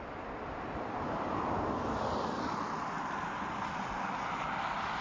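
Engine noise of a passing vehicle: a loud rushing drone that swells about a second in and holds steady.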